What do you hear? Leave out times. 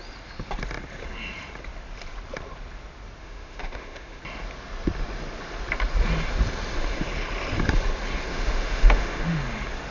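Kayak paddle strokes splashing through fast, shallow creek water, with the creek rushing over riffles underneath.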